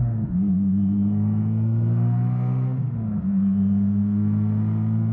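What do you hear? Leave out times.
Honda Civic Si's 2.4-litre four-cylinder engine, heard from inside the cabin, pulling hard under acceleration.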